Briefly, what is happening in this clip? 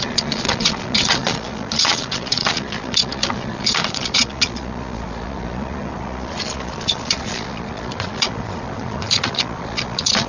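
Scattered sharp metallic clicks and clinks of a hand wrench working the drain plug on the oil filter housing loose, over a steady low hum.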